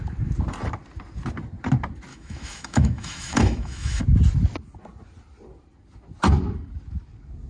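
Plastic engine cover of a 2006 VW Beetle 1.6 petrol engine being pressed down onto its mounts: handling rustle and a few sharp plastic knocks as it snaps into place, the loudest about three and a half seconds in, with one more knock about six and a half seconds in.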